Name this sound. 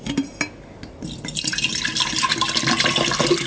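pouring water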